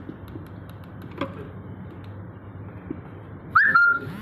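Light clicks and handling of the plastic parts of a pet feeder, with a short high squeak about three and a half seconds in that drops slightly in pitch.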